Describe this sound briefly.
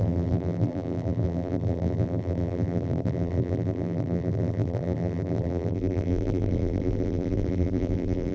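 Two Stihl MS880 two-stroke chainsaws running at full throttle under load, ripping lengthwise through a sycamore log on a double-ended chainsaw mill.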